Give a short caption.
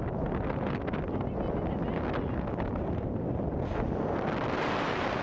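Wind rushing over the camera microphone during a tandem parachute descent under an open canopy: a loud, steady rush whose hiss swells and eases several times.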